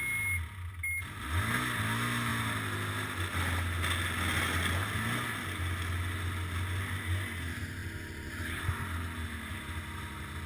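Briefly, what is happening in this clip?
Ski-Doo snowmobile engine running under the rider, revving up and easing off several times as it rides along.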